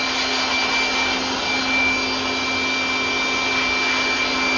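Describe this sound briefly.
Handheld electric blower running steadily, blowing air over a washed mountain bike to dry it. A steady motor hum and a high whine sit under the rush of air, which swells a little as the nozzle is moved around.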